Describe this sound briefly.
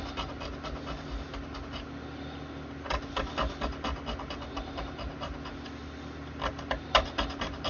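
Small metal file rasping across the sharp fret ends on a bass guitar's rosewood fretboard, in groups of quick strokes with short pauses between, dressing down fret ends left sharp from the factory.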